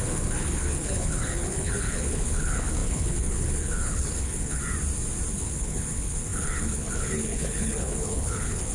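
Crows cawing: a run of short calls repeated over several seconds, with a gap in the middle, over a steady low background rumble.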